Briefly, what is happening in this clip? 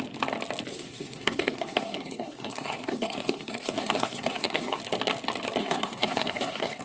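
Many marbles clattering down a cardboard slope, ticking off its rows of small tabs and rolling onto a card tray: a dense, continuous run of small clicks and rattles.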